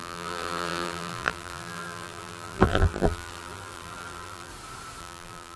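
Suzuki Raider 150 Fi motorcycle's single-cylinder four-stroke engine running as the bike rides off, its pitch rising in the first second. A sharp click comes about one and a half seconds in, and a quick cluster of loud thumps about three seconds in.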